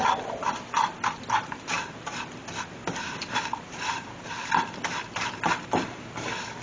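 Plastic spoon stirring crushed, buttered crackers in a frying pan: irregular scraping and clicking strokes several times a second, with one sharper knock a little under five seconds in.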